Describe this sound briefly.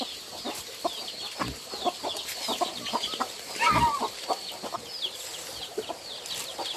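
Chickens clucking, with many short, high calls packed closely together throughout and scattered sharp clicks.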